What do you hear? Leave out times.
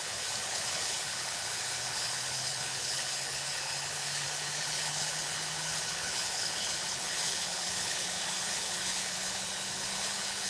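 Rolls-Royce Spey turbofan engines of a Hawker Siddeley Nimrod running steadily, heard close to an intake.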